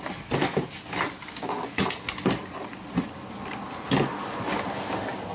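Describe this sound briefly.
Saab 9-3 fuel pump module being worked by hand out of the plastic fuel tank opening: irregular knocks, clicks and scrapes of plastic against the tank and fittings, with glove rustle, in a tight space.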